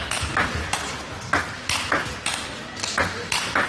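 Table tennis rally: a run of sharp clicks as the ball bounces on the table and is struck back and forth with rubber-faced bats, about ten clicks spaced a fraction of a second apart.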